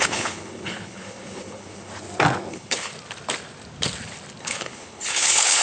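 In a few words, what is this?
bucket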